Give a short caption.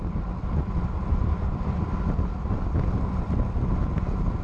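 Wind buffeting hard on a bike-mounted action camera's microphone at about 30–36 mph in a road-bike paceline, mixed with tyre and road noise. A faint steady whine runs underneath.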